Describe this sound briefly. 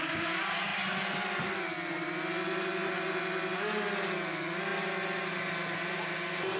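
Small quadcopter drone flying close by.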